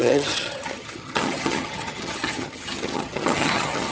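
Clear plastic bag crinkling and rustling as a pool filter pump wrapped in it is handled and packing is rummaged in a cardboard box. The crinkling becomes busier from about one and a half seconds in.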